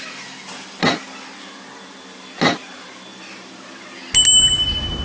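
Two sharp knocks, then a metal object clinking twice and ringing with a bright bell-like tone for about a second, as metal tools and parts are handled and set down.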